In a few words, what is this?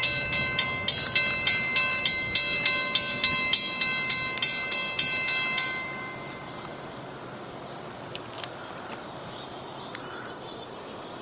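train horn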